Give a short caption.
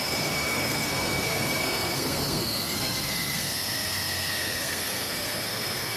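General Electric J79 axial-flow turbojet running on a test stand: a loud, steady rush with a high compressor whine.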